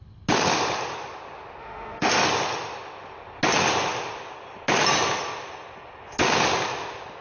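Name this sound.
pistol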